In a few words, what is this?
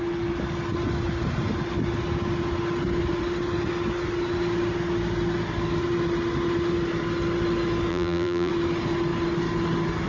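tractor engine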